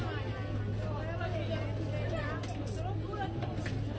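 Indistinct background voices talking over a steady low hum, with a few faint clicks a little before three seconds in.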